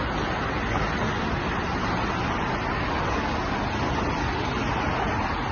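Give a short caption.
Road traffic on a multi-lane city street: cars and a delivery truck driving past, a steady rush of tyres and engines.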